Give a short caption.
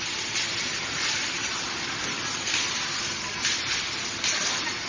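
Steady hissing factory-floor noise around a wire-harness assembly line.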